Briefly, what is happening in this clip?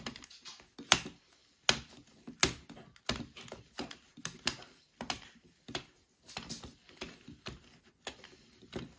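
Addi Egg hand-cranked plastic i-cord knitting mill being turned slowly.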